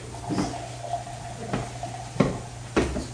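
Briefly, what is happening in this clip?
A few short knocks and clunks of something being handled.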